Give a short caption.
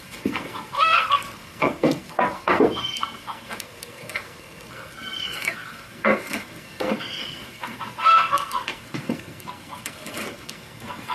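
Chickens clucking in short calls on and off, mixed with knocks and taps of a wooden rolling pin as pie pastry is rolled out on a floured table.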